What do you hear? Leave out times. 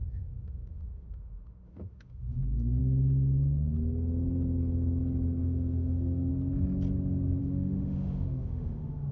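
Car engine and road noise heard from inside the cabin while driving.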